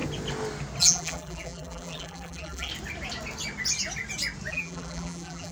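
A crow and a young chicken squabbling over a food bowl: one sharp loud squawk about a second in, then a quick run of short squawks and chirps.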